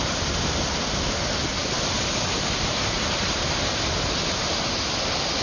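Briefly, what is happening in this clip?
Seasonal rain-fed waterfall pouring, a steady, even rush of falling water.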